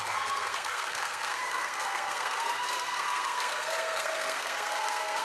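Audience applauding at the end of a dance number, a dense steady clapping, with long drawn-out whoops and cheers from the crowd over it.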